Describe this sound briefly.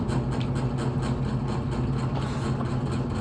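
A steady low mechanical hum, with a few faint clicks of hands and food on plates as people eat by hand.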